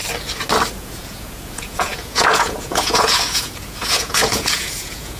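Pages of a scrapbook paper pad being turned, a short papery rustle with each page, several in turn, the loudest about halfway through.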